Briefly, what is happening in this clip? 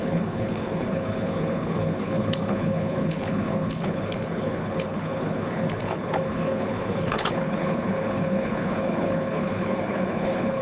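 Electric pasta extruder running steadily as it presses dough through a bronze die.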